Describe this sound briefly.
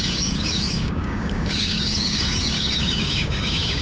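Birds chirping and chattering in four bursts.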